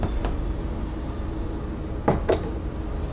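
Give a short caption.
Scattered clinks and knocks of kitchen items handled on a counter during coffee preparation.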